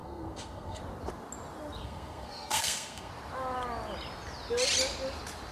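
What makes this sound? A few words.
air rifle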